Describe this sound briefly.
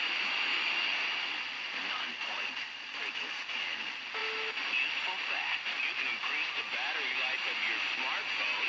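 FM radio tuned to 107.3 MHz, one channel off a strong station on 107.1: steady hiss with the station's programme breaking through distorted underneath. It is adjacent-channel spill from 107.1, which the owner takes as a sign that the radio's tuning is poorly calibrated.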